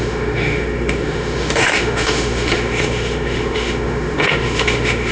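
Hands handling small craft pieces: soft rustling and light clicks, with two louder scraping rustles about one and a half and four and a half seconds in. A faint steady hum runs underneath.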